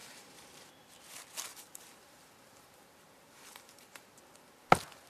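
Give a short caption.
Loose limestone rocks being handled and stacked on a forest floor, with scraping and the rustle of dry leaves.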